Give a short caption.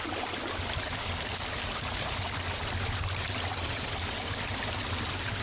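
Overflow water from a pond running steadily through a channel and over a fish trap, a constant rushing.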